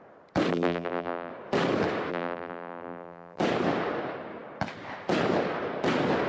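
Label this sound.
fireworks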